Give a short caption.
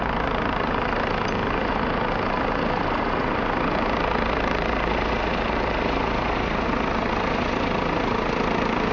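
Air-ambulance helicopter coming in to land: steady rotor and turbine noise that grows louder as it descends and approaches.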